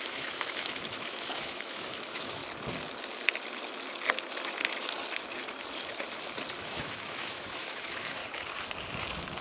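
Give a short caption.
Mountain bike tyres rolling over a gravel dirt road: a steady crackling hiss of grit under the tyres, with scattered sharp clicks from small stones.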